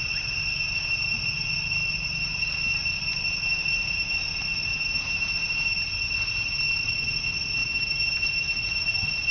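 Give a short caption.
Steady, unbroken high-pitched drone of forest insects.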